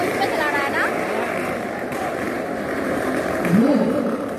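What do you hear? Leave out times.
Motorcycle engines running inside a steel-mesh globe of death, a steady drone under crowd chatter and shouts.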